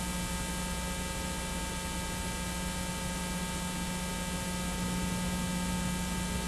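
Steady electrical hum and buzz under a constant hiss, held without change, after a brief click at the very start.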